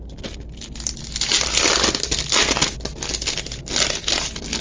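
Clear plastic sleeve crinkling in the hands as it is opened and paper sticker sheets are drawn out of it. The crinkles come in uneven bursts, the loudest about halfway through.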